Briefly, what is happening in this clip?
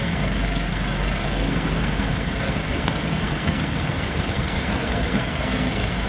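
Minibus engine idling steadily.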